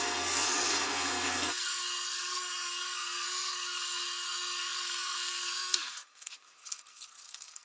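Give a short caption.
Wood lathe running while sandpaper is held against the spinning plum-wood blank, a steady motor hum under loud sanding noise, knocking down grain raised by wetting.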